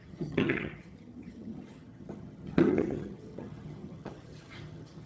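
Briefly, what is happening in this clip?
Pool balls clacking: several sharp clicks of the cue on the cue ball and of balls knocking together.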